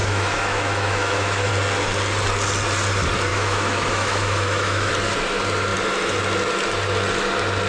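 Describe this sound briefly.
Dirt bike engine running at low speed, with a steady low drone under a broad wash of noise.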